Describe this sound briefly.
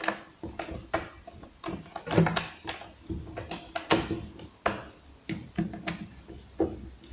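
Irregular clicks, taps and knocks of hands and a hand tool working on a Husqvarna 236 chainsaw's plastic housing and top handle.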